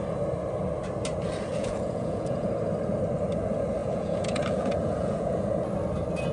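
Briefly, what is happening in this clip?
Outdoor propane burner under a large aluminum boiling pot, burning with a steady rush while potatoes and onions boil. A few light metal clinks.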